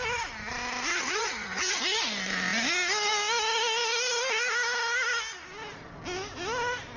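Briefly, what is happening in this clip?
LRP .32 (5.2cc) two-stroke nitro engine in a 1/8-scale RC buggy, running at high revs with a high, wavering whine.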